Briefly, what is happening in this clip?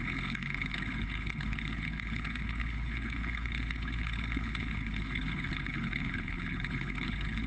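BBV2+2 hovercraft's engine and fans running steadily under way, heard from on board the craft.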